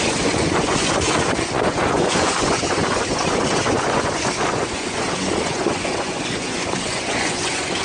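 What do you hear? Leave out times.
Wind buffeting the microphone over splashing sea water.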